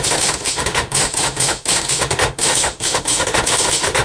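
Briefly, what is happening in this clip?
1956 Royal Quiet De Luxe manual portable typewriter being typed on quickly.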